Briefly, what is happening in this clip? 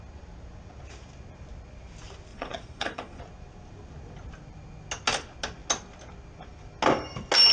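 Scattered metal clinks and knocks from working on the hinges of a Jeep Cherokee XJ's rear liftgate to take it off.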